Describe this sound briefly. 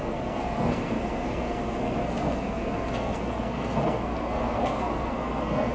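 Cabin noise of an N700A Tokaido Shinkansen train running at speed: a steady rumble of the wheels and running gear with a low, even hum.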